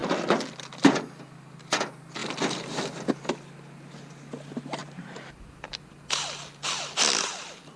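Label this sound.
cordless drill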